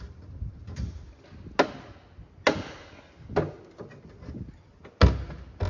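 A new CV axle being pushed and knocked into place on a Polaris Ranger 700's front end: about six separate clunks and thuds, the loudest about two-thirds of the way through, one near the middle ringing on briefly.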